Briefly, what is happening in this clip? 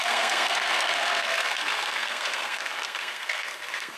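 A congregation applauding.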